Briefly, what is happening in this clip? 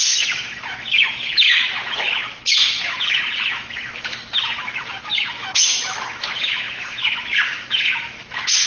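A flock of budgerigars chattering and warbling without a break.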